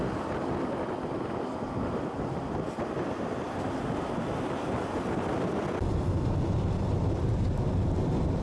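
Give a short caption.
Road noise inside a moving minivan: a steady mix of engine, tyre and wind noise. The sound shifts abruptly several times.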